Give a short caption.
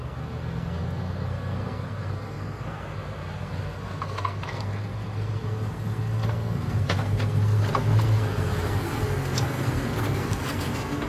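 E-Z-GO golf cart running as it drives up, a steady low hum growing louder as it approaches.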